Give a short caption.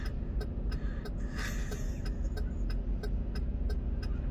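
Vehicle engines idling in stopped traffic: a steady low rumble with a light, regular ticking over it.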